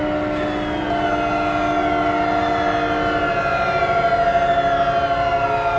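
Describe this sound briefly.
Civil defence sirens sounding the nationwide mourning signal for a moment of silence, layered with held horns: several steady tones over a low rumble, with falling glides crossing them.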